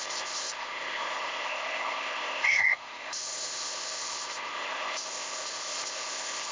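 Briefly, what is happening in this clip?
Gravity-feed air spray gun hissing in long bursts as paint is sprayed onto a car panel.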